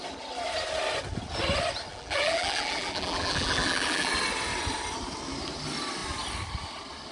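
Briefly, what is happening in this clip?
Radio-controlled monster truck driving on a concrete driveway, its motor whining in pitch that rises and falls with the throttle over a rumble from the tyres.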